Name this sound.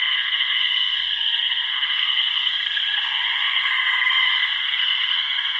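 sound design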